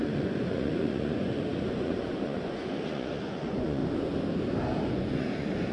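Steady wind rushing over the microphone, mixed with the wash of surf.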